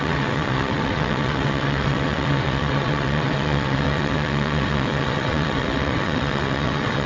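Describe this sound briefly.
Compressor running steadily: a continuous mechanical drone with a constant low hum and no change in speed.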